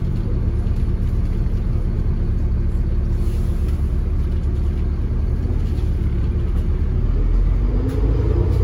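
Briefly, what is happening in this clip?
Dublin Bus AX-class Volvo B7TL double-decker heard from inside while under way: a steady low engine and road rumble.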